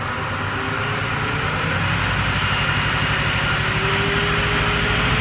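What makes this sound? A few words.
lathe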